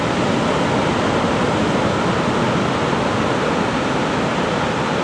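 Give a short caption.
Ocean surf breaking on the beach: a steady, even wash of waves with no single crash standing out.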